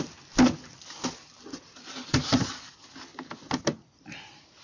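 Sharp knocks and cracks, some in quick pairs, as a polystyrene Segeberger hive box and its frames, stuck fast, are knocked apart from below. Faint rustling follows near the end.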